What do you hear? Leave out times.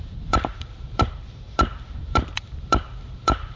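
A hatchet being batoned through a split of firewood: a baton knocks on the back of the hatchet head about a dozen times at an even pace, each knock with a short metallic ring. The last few knocks come quicker and lighter as the piece splits off.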